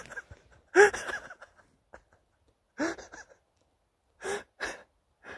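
A man's heavy, gasping breaths, about seven in a row with short gaps between, a few with a brief catch of voice: he is out of breath from excitement and the high elevation.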